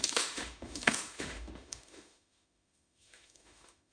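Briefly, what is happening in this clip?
Hands squeezing, pressing and stretching a large batch of glitter slime. It makes bursts of rapid clicking and popping, with short pauses between handfuls.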